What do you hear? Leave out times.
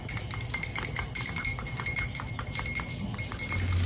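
Small metal spoon stirring maple syrup and Dijon mustard in a ceramic ramekin, clinking lightly and rapidly against the bowl's sides.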